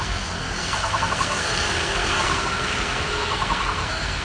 Zuoying, Kaohsiung - bird and Traffic
In the park, bird and Traffic Noise, Rode NT4+Zoom H4n